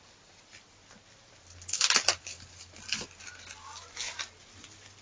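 Plastic wrapping being peeled and torn off a broom handle: crinkling, tearing rustles, the loudest about one and a half seconds in, then a few shorter ones over the next couple of seconds.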